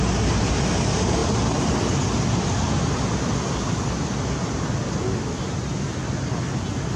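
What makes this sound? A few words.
background noise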